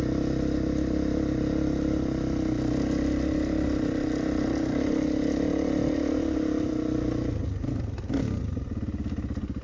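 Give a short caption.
Dirt bike engine running at a steady, fairly even pitch while riding over rough grass.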